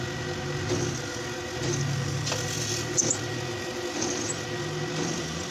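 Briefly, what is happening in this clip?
Pillar drill press motor running steadily with a steady hum.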